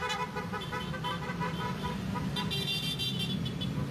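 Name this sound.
car horn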